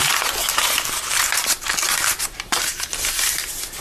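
Thin brown packing paper being crumpled and scrunched by hand, a dense run of crinkling crackles that thins out over the last second or so as the paper is smoothed flat.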